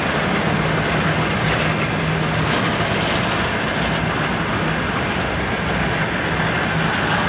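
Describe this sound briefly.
Railway tank cars of a freight train rolling past, their wheels clicking over the rail joints in a continuous, steady rolling noise, with a low hum that comes and goes underneath.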